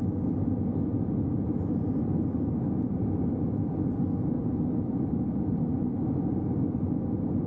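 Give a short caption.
Airbus A320 cabin noise on final approach with flaps extended: a steady low rumble of the engines and rushing air, even in level with no changes.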